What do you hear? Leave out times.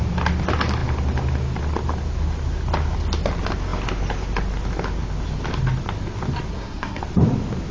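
Origami paper being handled and folded by hand: scattered small crinkles and clicks of the paper being creased.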